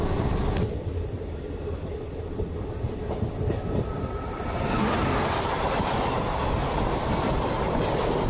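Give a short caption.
Passenger train running at speed, heard from aboard: wheels clattering over rail joints under a steady rumble and rush of air.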